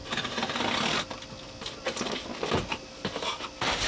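Cardboard box being opened: a utility knife slitting packing tape and scraping on cardboard, with a sharp knock about two and a half seconds in, then cardboard rustling and sliding as the inner box is pulled out near the end.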